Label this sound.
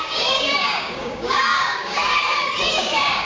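children shouting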